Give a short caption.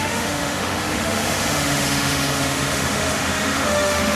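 Diesel engines of a Hitachi Zaxis 350LCN crawler excavator and a four-axle tipper truck running, the engine note rising and falling as they work.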